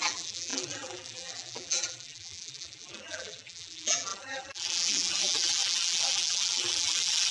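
Steel ladle scraping and knocking against a metal kadai as pork and potato pieces are stirred; a little past halfway a loud, steady sizzle starts as the pork fries in its own rendered fat, no oil having been added.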